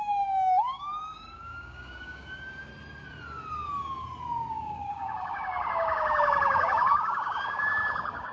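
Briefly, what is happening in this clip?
A fire engine's engine running as it pulls out.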